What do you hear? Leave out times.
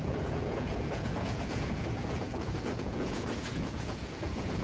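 Passenger train running along the track, heard from an open carriage window: the wheels clatter over the rails under a steady rush of running noise.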